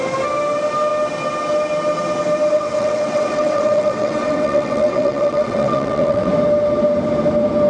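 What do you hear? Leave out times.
ÖBB class 1116 Taurus electric locomotive accelerating away, its traction converter singing.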